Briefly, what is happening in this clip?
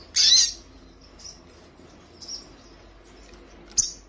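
Olive-backed sunbird singing.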